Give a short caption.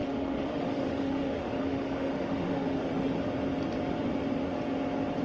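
A steady mechanical hum made of a few fixed tones.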